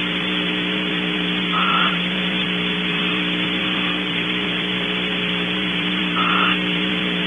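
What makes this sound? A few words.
barn owl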